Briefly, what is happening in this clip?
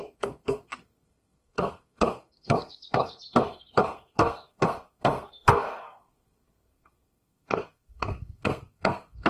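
Hammer driving nails into the wooden planks of an outhouse door.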